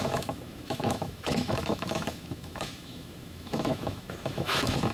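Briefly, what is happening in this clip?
Irregular light clicks and clatter of hands working with small metal hardware and tools, coming in clusters with short pauses between.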